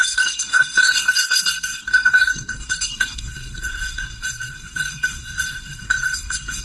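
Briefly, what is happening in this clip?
A bird dog's collar bell jingling in quick, uneven strikes as the dog moves through the brush while hunting.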